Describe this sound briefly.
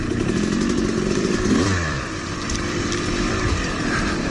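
Freshly rebuilt Yamaha YZ250 two-stroke single-cylinder engine being ridden hard, revving up and down over and over as the throttle is worked along the trail.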